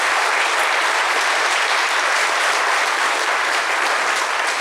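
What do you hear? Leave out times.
Audience applauding steadily.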